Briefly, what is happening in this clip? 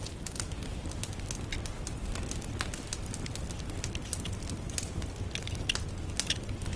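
Wood campfire crackling, together with a knife cutting green chili pepper and cherry tomatoes on a bare rock.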